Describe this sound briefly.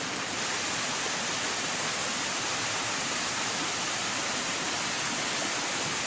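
Steady, unbroken rushing of flowing water.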